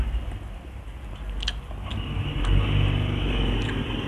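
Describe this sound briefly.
Close-miked chewing of a mouthful of fried tilapia and rice eaten by hand.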